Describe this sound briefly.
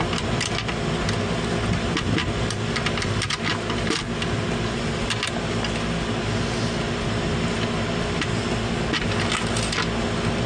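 A steady mechanical hum with several constant tones, overlaid by scattered sharp metallic clicks and taps of engine parts and hand tools being handled, several in quick clusters.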